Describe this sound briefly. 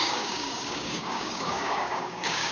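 An FRC competition robot driving on carpet, its motors whining over a constant mechanical noise.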